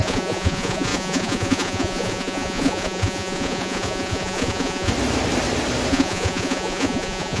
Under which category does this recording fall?
Soundscapes > Nature